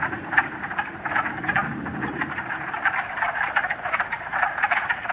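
Chorus of many wood frogs calling together, a dense, unbroken run of short, duck-like clucking croaks overlapping one another.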